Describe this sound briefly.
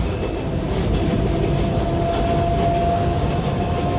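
Train running, heard as from inside the carriage: a steady rumble with the clickety-clack of wheels on rail joints.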